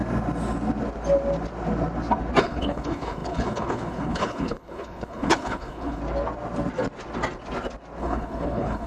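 Doosan DX55 mini excavator's diesel engine running steadily while the machine works, with a scatter of knocks and rattles. Two sharp knocks, about a third of the way in and just past halfway, are the loudest.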